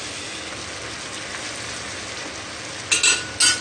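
Bread frying in garlic butter in a nonstick pan, a steady, quiet sizzle. Near the end come two brief utensil clinks.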